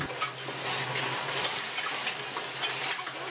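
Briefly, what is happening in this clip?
Automatic micro switch assembly machine running: a continuous clatter of small metal clicks and clinks with a hiss, over a steady low hum.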